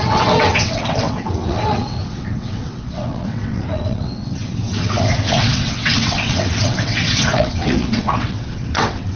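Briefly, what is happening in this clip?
Water running and splashing in a kitchen sink as dishes are washed by hand, with scattered light clinks of dishes and utensils.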